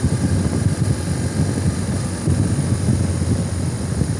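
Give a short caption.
Vehicle on the move.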